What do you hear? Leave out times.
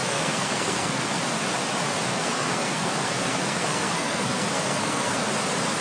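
Steady rushing hiss of river water pouring over a stepped weir.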